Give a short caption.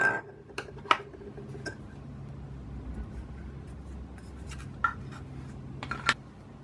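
Velcro-joined toy plastic tomato halves being pulled apart.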